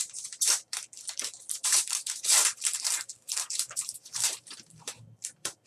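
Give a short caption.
The wrapper of a 2013-14 Panini Preferred Basketball card pack crinkling and tearing as it is torn open by hand and the cards are pulled out: a string of short, irregular crackles.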